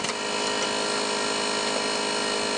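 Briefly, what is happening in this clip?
Air-powered cut-off tool whining as it cuts through rusty body steel, its pitch wavering with the load.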